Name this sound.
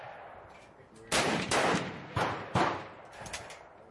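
rifle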